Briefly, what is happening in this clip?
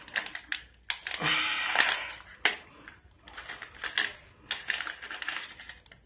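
Pregnancy test packaging handled and torn open by hand: cardboard box and foil pouch crinkling and tearing among plastic bag rustles. There are many short rustles and clicks.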